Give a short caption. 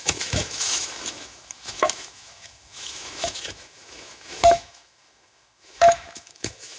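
Hultafors trekking axe chopping branches of firewood on a log chopping block.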